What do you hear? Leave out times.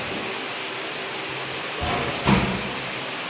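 Laminated wooden wardrobe loft doors being pulled open by hand one after another.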